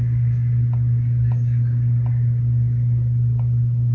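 Steady low electrical hum, with about five faint light clicks a second or so apart from the computer's input as letters are drawn on screen.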